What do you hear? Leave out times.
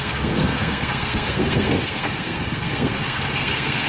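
Caterpillar 375L hydraulic excavator working a rock pile: the diesel engine runs steadily under load.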